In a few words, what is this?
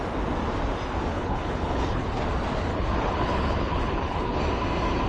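traffic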